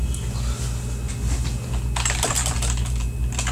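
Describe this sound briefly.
Typing on a computer keyboard: short irregular keystrokes in clusters with brief pauses, over a steady low hum.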